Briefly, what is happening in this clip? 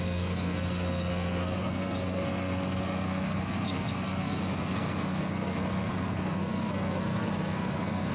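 Komatsu PC200 hydraulic excavator's diesel engine running steadily with a low, even hum.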